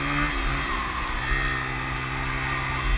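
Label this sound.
motorcycle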